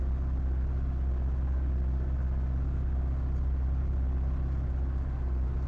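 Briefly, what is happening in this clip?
Zetor 7011 tractor's four-cylinder diesel engine running steadily while driving slowly, heard from inside the cab.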